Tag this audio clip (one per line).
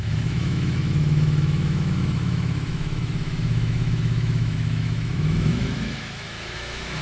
engine
ducati
rev
motorcycle
v4
motorbike
harley-davidson
bike
panigale
recording